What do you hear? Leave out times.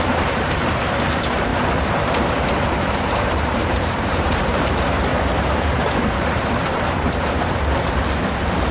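Steady rain falling on a garden and the house, a continuous patter with scattered sharper drip ticks.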